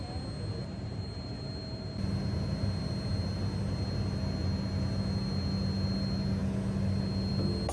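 Loud cabin noise inside an Embraer Phenom 100 light jet in flight: the steady rush of its twin turbofan engines and airflow, with a thin high whine over it. It gets a little louder about one and a half seconds in.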